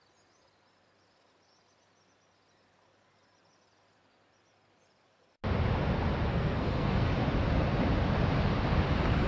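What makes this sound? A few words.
rushing water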